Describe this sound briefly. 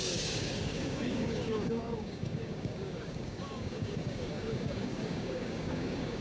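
Indistinct voices of footballers talking over a steady low rumble of wind on the microphone, with scattered small knocks.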